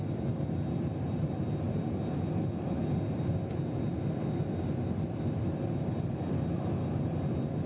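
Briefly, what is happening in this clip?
Steady roar of a jet airliner's turbofan engines and airflow heard inside the passenger cabin in flight, a constant low rumble.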